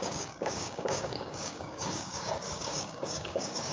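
Marker pen writing on a whiteboard: faint squeaking strokes of the felt tip across the board, with a light tap about a second in.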